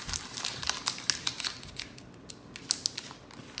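Foil wrapper of a Pokémon TCG booster pack crinkling as it is handled in the hands. Crisp crackles come thick in the first two seconds and thin out after.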